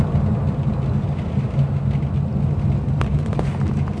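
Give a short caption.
Thunder.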